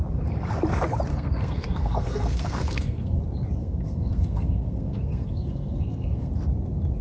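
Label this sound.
fish splashing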